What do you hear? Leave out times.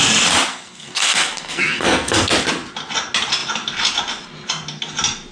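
Cordless impact wrench with a 21 mm socket hammering the lug nuts loose on a zero-turn mower's wheel, in about six short bursts.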